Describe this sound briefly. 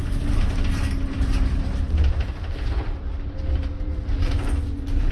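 Inside a moving London double-decker bus: the drivetrain's deep rumble with a steady hum over it, and frequent rattles and knocks from the bus body.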